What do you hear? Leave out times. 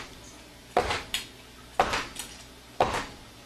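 A round mold of freshly poured, swirled soap batter on its board being banged down on the floor again and again to settle the batter and knock out air bubbles. About fifteen sharp knocks come at uneven spacing, some in quick pairs.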